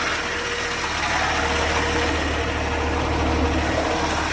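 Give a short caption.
A vehicle engine idling steadily.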